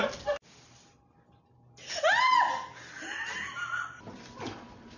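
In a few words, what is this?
laughter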